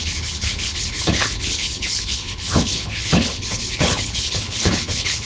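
Fine 400-grit sandpaper rubbed by hand in quick, even back-and-forth strokes over the steel band surface of a 4L60-E reverse drum. It is a light finishing pass that takes the glaze off the drum so the band won't slip.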